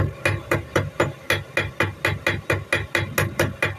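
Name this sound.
hammer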